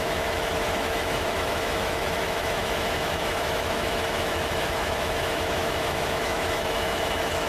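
Heavy rain falling steadily, a constant hiss with a steady hum underneath.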